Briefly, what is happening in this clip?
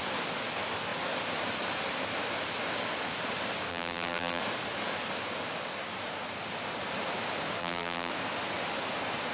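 Waterfall in full flow pouring over a weir, a steady, loud rush of falling water.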